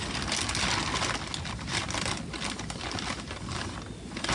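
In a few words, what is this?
paper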